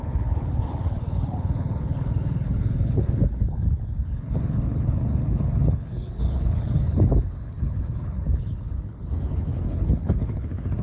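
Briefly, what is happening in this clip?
Wind rumble on the microphone and traffic noise from a two-wheeler riding through city traffic, with a few sharp knocks and occasional short horn toots from the surrounding vehicles.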